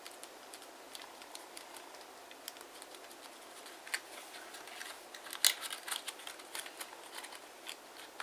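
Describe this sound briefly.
A sheet of TANT origami paper being folded and creased by hand, giving scattered faint crinkles and sharp paper snaps.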